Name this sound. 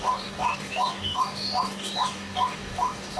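waterhen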